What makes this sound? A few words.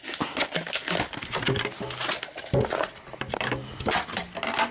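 plastic packaging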